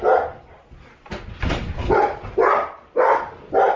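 Rottweiler barking, a string of short barks about every half second.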